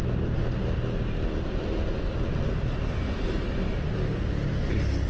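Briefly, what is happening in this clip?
Motorcycle riding along a road: a steady low engine and road rumble, with wind on the microphone.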